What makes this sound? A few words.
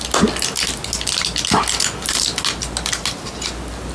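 gum packet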